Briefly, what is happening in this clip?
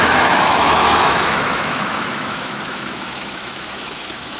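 A steady rushing noise.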